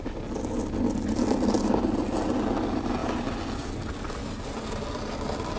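Fine model-railroad ballast trickling and pattering from a tapped metal teaspoon onto N scale track: a steady granular rattle, with a sharper tick at the start and another about one and a half seconds in.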